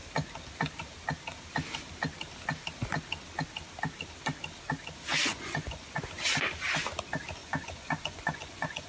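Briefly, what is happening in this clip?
Roland Reichelt 'Adler' Stirling (hot-air) model engine running after a hand spin of its flywheel, making a faint, even ticking that quickens as the engine picks up speed.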